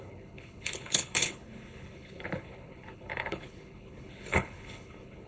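Light clicks and taps of popsicle-style cake-pop moulds and flat wooden sticks being handled on a tabletop, the loudest cluster about a second in, with a few more scattered through.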